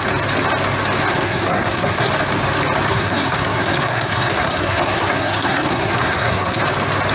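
Pencil ferrule and eraser fitting machine running: a steady motor hum under a dense, rapid clatter of metal clicks from its feed and fitting mechanism.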